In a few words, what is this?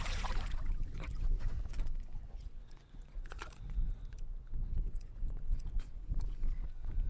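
fish splashing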